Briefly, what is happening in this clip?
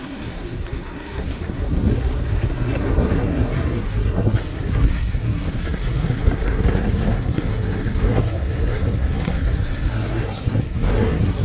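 Wind buffeting the camera microphone over a downhill mountain bike rolling fast on packed dirt, with tyre noise and scattered knocks and rattles from the bike over the bumps.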